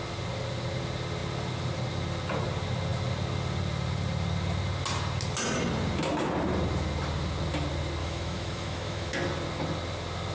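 Y-TEX ear-tag applicator squeezed shut on a calf's ear, punching the RFID tag's button through into the female part. A small click comes first, then a loud sharp snap about five and a half seconds in, followed at once by a short clatter, with a steady low hum underneath.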